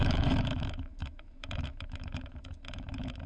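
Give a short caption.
Car driving.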